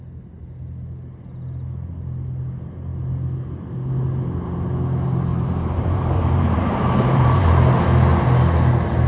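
A train approaching: a low steady hum under rolling noise that grows louder and fuller, loudest about seven to nine seconds in as it passes close.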